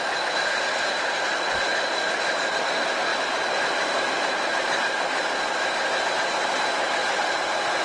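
Small narrow-gauge diesel locomotive running at a standstill: a steady, unchanging mechanical noise with a faint high whine.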